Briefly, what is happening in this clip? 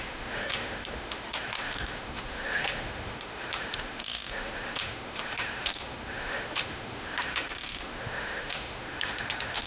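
Hand ratchet clicking in short, irregular runs as the head bolts of a Toyota 2JZ-GE cylinder head are backed off one after another. The bolts are already broken free of their torque, so the ratchet turns them easily.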